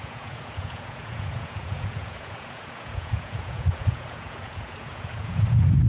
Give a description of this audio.
Winter recording from one of the many bridges spanning Taylor-Massey Creek. Apologies for the considerable wind noise further on; for some reason I totally forgot to put the foamie on the recorder!